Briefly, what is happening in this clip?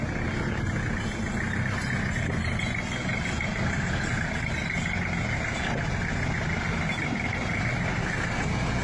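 Off-road vehicle driving on a rough track: steady engine and road noise with a few sharp knocks.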